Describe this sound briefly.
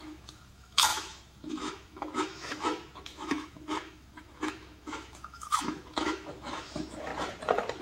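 A person chewing crunchy snack chips, with faint, irregular crunches and clicks as each bite is broken down.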